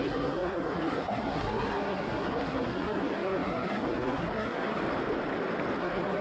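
River water flowing steadily around the wading angler, an even, unbroken rush of current.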